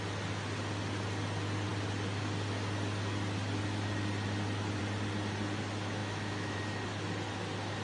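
Machinery of a PP meltblown nonwoven fabric production line running: a steady low hum under an even rushing noise, with a faint high whine.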